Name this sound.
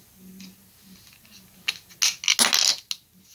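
LEGO bricks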